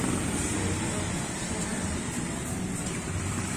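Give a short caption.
Steady rumble of motor vehicle engines with street noise, no clear rhythm or change in pitch.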